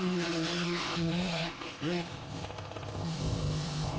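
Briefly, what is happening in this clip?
Small engines of youth micro dirt bikes running hard, with a high buzzing note that climbs and falls as the throttle opens and closes, and short dips several times as the riders back off.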